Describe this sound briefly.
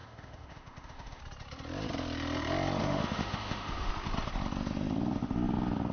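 An engine revving.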